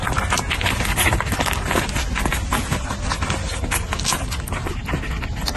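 Four-week-old puppies suckling at their mother's teats: a faint, irregular run of small sucking clicks and smacks.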